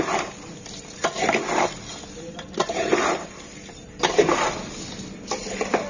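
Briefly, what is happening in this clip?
A flat wooden stick stirring and tossing dry fried namkeen (crisp sev and fried peanuts) in a large metal bowl.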